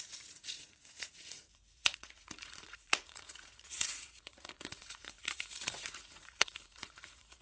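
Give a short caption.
Hands crushing and crumbling blocks of dry, paste-coated floral foam.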